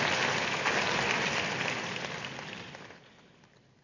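Audience applause from a congregation, a dense patter of clapping that fades away over about three seconds, then the sound drops out to silence near the end.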